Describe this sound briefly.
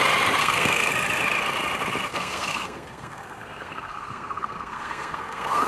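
Traxxas Stampede two-wheel-drive RC monster truck speeding off over snow and ice.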